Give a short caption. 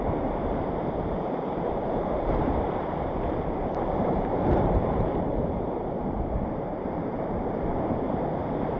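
Whitewater rapids of a mountain creek rushing loudly and steadily around a kayak running class 3 water.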